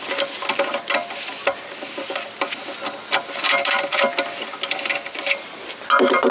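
Ratchet wrench clicking in irregular runs as it loosens the bolts of the baffle plate inside a GM Ecotec oil sump. A louder rattle comes about six seconds in.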